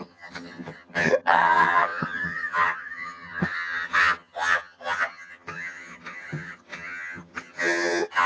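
Loud, high-pitched wheezing laughter in long squealing bursts, starting about a second in after a few short chopped-up fragments, with another loud burst near the end.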